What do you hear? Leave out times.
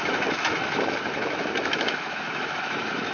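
Single-cylinder Kubota RT120 diesel engine of a two-wheel walking tractor running steadily with a rapid, knocking beat while the tractor is stuck in deep mud, its wheels trying to drive it out.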